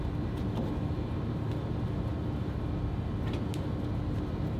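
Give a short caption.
Steady machine hum with a faint low tone, broken by a few faint taps.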